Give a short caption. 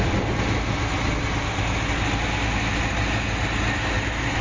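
Fishing boat's engine running steadily as a deep drone, under a loud, even rushing noise. It starts abruptly a moment in.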